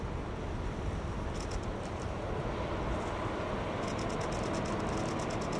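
Approaching diesel-hauled freight train: a steady low rumble of the locomotive and wagons, growing slightly louder. About two-thirds of the way in, a rapid high clicking comes in over it.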